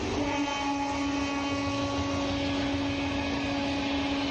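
Train horn sounding one long, unbroken blast, its pitch sagging very slightly, over the low rumble of a train on the move.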